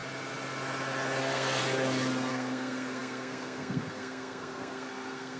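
Boat engine running with a steady low hum. A rushing noise swells and fades about two seconds in, and a short knock comes about three and a half seconds in.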